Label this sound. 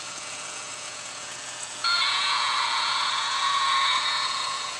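buzzing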